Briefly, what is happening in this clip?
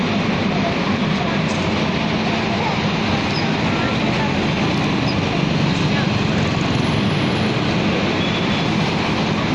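Steady running noise of an open-top double-decker tour bus on the move, heard from its upper deck: engine and tyre rumble mixed with the surrounding street traffic.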